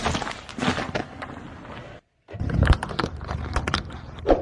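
A car tyre rolling over whole green apples, crunching and squashing them. After a short break, a tyre crushes hard plastic pieces with a rapid series of sharp cracks and a low thump.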